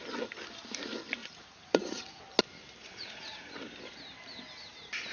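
Wooden spoon stirring a thick curry in a metal cooking pot, knocking sharply against the pot twice, a little over one and a half and about two and a half seconds in, with birds chirping in the background.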